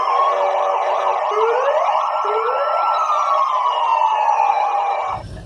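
Several police car sirens wailing at once, their rising and falling tones overlapping; they fade and stop about five seconds in.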